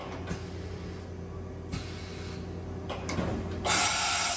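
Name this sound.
CNC machine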